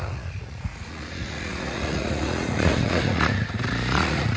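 KTM 450 SX quad's single-cylinder four-stroke engine running, growing louder from about two seconds in as it is ridden.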